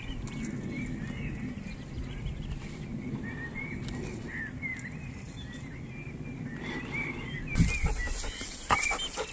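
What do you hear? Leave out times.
Small birds chirping faintly over a low outdoor rumble.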